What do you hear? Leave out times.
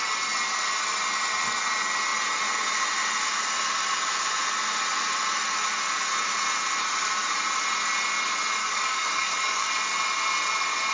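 Toy RC helicopter's small electric motors and rotors whirring in a steady high whine as it spins around on a tabletop without taking off.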